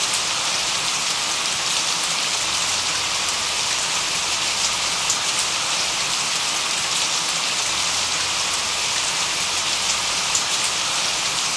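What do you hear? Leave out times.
Steady rain, an even hiss with scattered drop ticks.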